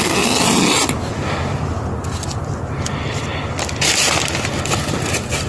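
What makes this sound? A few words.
rustling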